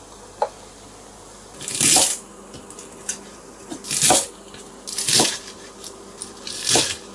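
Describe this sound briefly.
Kitchen knife cutting through a bunch of mizuna stalks on a wooden cutting board.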